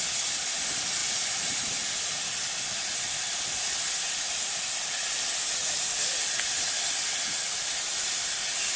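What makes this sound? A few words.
steam locomotive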